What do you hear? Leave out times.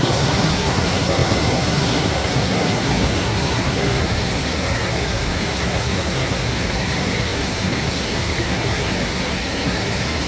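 Lava Falls, a big whitewater rapid, rushing steadily: a constant, even noise of crashing water with no breaks.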